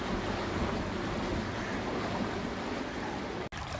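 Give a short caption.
Steady rush of lapping, churning water with outdoor noise.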